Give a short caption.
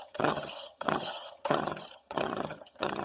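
Homelite XL two-stroke chainsaw being pull-started.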